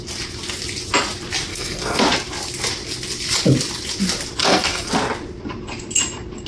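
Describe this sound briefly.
Scattered clicks, clinks and knocks of nightstand parts and hardware being handled during assembly, over a light rustle.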